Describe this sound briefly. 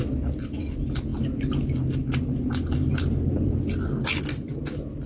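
A person chewing and crunching panipuri and chatpate, with many short sharp crunches over steady chewing.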